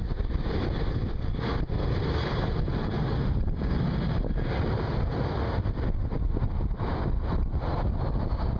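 Wind buffeting the microphone over the distant, steady roar of a Southwest Boeing 737's CFM56 jet engines at takeoff thrust during the takeoff roll.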